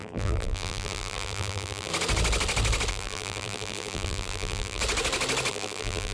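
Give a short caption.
RPD belt-fed light machine gun firing.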